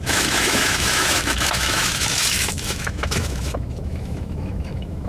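Paper crinkling and rustling for about two and a half seconds, with sharp crackles in it, then a few small clicks.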